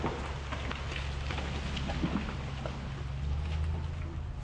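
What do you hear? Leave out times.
Chainsaw cutting through a walnut tree, running at high revs under load.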